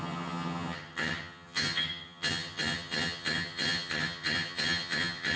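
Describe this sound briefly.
Hand hammer striking hot steel on an anvil while forging a knife blank.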